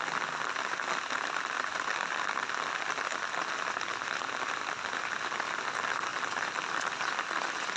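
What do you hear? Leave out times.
Steady rain falling and splashing on the ground, with many separate drops ticking close by.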